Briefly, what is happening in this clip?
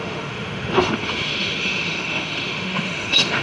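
Pliers knocking on the plastic lid of a lead-acid car battery: a single sharp click, a louder one.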